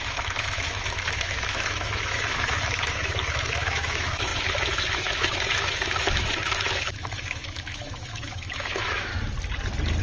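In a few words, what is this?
water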